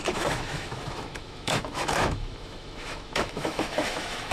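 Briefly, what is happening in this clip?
A camper-style window blind being slid open by its handle bar along an aluminium rail, with a series of sharp clicks and rattles.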